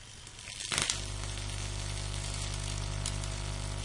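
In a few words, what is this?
magnetron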